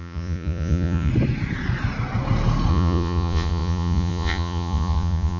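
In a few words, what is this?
motorcycle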